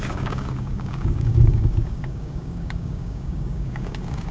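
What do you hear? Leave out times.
Paper pages of an owner's manual booklet being turned and rustled in several bursts, over a steady low hum.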